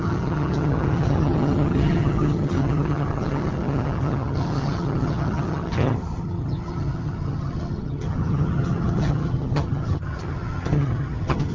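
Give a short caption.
A vehicle engine idling steadily, with a low hum.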